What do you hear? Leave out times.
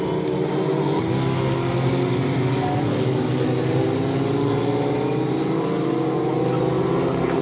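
Several Formula Ford racing cars' 1600 cc Ford Kent four-cylinder engines running hard at once, their pitch rising slowly and steadily as they accelerate.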